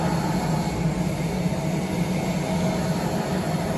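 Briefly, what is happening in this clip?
Steady rumble of an airport apron: an apron bus and a parked jet airliner running, with a faint steady high whine over the top.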